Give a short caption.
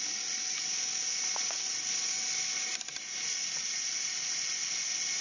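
Lego Technic gearbox running under a Power Functions medium motor.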